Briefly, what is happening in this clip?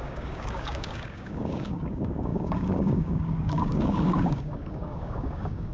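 Water and wind noise around a small outrigger fishing boat at sea.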